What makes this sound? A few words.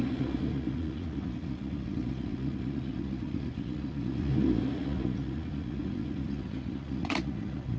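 car engine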